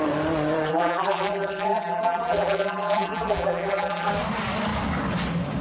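Rally car engine at full throttle, its note climbing and dropping back through several quick upshifts as the car accelerates down the stage.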